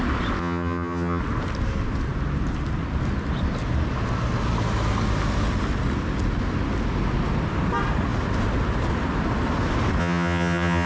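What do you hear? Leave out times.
Road traffic on a busy avenue: cars driving past in waves, their tyre and engine noise swelling and fading over a steady street background, with low wind rumble on the microphone.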